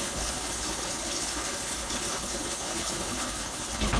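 Kitchen faucet running, filling the sink with water in a steady rush. A single loud thump near the end.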